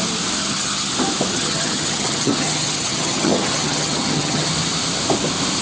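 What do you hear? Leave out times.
Steady hiss of steam drifting around the carriages of a steam-hauled train as it pulls slowly out of the station.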